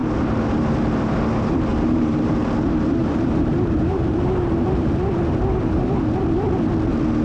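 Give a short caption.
A racing hydroplane's engine runs hard at speed, heard from on board, its note wavering a little up and down. A heavy rush of wind and spray lies under it.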